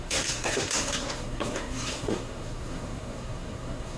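Hairdressing scissors snipping hair: a quick run of crisp snips in the first second, then a few single snips.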